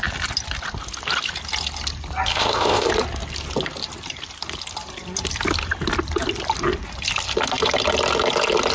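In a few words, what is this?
water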